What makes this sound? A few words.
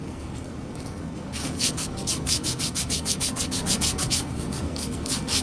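sandpaper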